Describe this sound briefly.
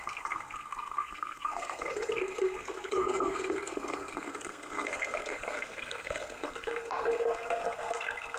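Lemonade poured from a plastic measuring jug through a cloth-covered strainer, trickling and splashing steadily into a glass jug.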